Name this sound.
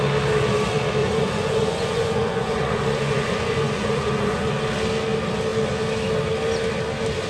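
tractor engine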